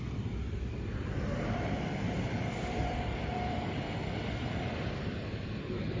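Steady low rumble of print-shop machinery, with a faint thin whine for about two seconds near the middle.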